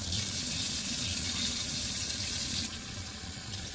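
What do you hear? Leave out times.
Kitchen faucet running onto wet hair and splashing into a stainless steel sink as hair is rinsed under the stream.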